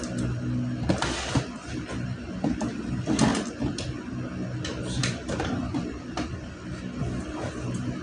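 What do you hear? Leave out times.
Scissors snipping and cardboard and plastic packaging rustling and clicking as a toy blaster is freed from its box, a scattered run of short sharp clicks and brief rustles.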